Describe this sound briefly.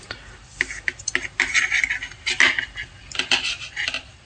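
Metal double-pointed knitting needles clicking and scraping against each other at an uneven pace as stitches are knitted in the round.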